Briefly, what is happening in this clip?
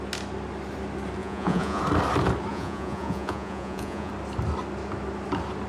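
Handling noise from a subwoofer amplifier plate and its circuit boards being taken apart on a wooden bench: scattered clicks, knocks and rattles.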